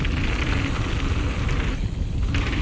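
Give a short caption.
Wind buffeting a GoPro's microphone with a steady low rumble, over the hiss of mountain bike tyres rolling fast on a dirt flow trail.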